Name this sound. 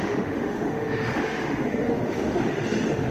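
rumble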